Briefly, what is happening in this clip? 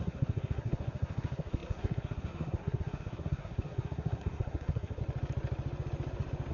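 Motorcycle engine idling or running steadily at low speed, an even, rapid putter.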